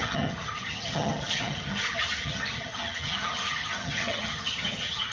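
Sheet of paper rustling and crinkling in the hands as it is rolled and fitted as a funnel into a balloon's mouth, with a cluster of louder crackles at the start.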